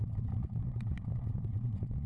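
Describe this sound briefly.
Steady, loud rumble of wind buffeting a bike-mounted GoPro's microphone at racing speed, mixed with tyre and road noise.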